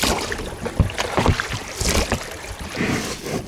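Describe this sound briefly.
Inflatable rowing boat under way.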